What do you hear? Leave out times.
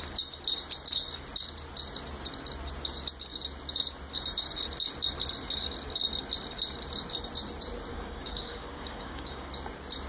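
Crickets chirping in quick, uneven pulses that run without a break.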